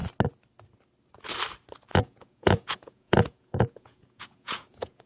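Kitchen knife chopping celery into tiny pieces on a stone countertop: about a dozen sharp, uneven chops, with a short scraping sound about one and a half seconds in.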